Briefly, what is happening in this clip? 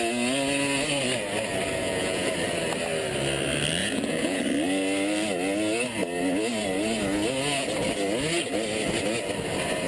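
Honda 250 motocross bike's engine being ridden hard through sand, its pitch rising and falling constantly as the throttle is worked on and off.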